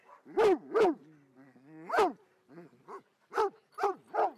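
A dog barking repeatedly: about six loud, sharp barks in an uneven string, with a couple of softer barks in the middle.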